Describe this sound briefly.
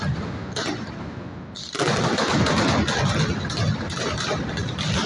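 Mascletà firecrackers going off in a dense, continuous barrage of rapid bangs over a heavy rumble.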